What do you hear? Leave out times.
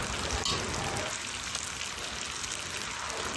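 Pork slices and beef burgers frying on a hot flat-top barbecue griddle, a steady sizzling hiss.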